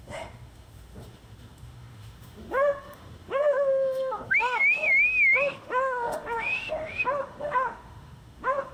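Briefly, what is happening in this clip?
Beagle baying.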